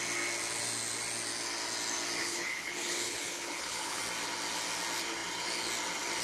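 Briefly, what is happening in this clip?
Homemade router table (tupia) running steadily, its steel bit cutting a groove in a hand-fed wooden strip: a constant motor whine under the rasp of the bit chewing through the wood.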